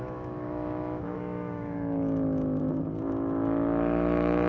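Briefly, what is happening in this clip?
KTM 890 Duke R's parallel-twin engine running as the bike is ridden at road speed. The note holds fairly steady, easing off and picking up again a few times as the throttle changes.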